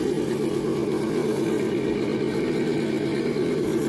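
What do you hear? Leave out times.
Scale RC crawler's electric motor and geartrain whining as it drives, the pitch wavering up and down with the throttle.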